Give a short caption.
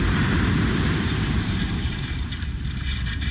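Wind buffeting the microphone with a steady heavy rumble, over small waves breaking and washing up a sandy beach.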